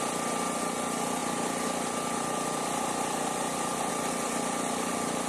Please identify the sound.
Sound effects > Vehicles
Diesel generator - sound noise.
diesel, motor